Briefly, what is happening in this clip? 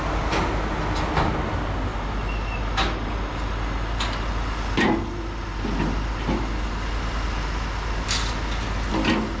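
A heavy diesel engine running steadily, with scattered sharp knocks.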